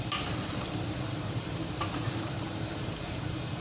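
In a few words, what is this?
spatula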